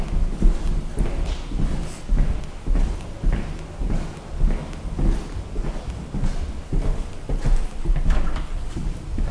Schwäbisch Gmünd, Deutschland - walk
A short audio impression of a walk through the containers of the HfG.
Schwäbisch Gmünd, Germany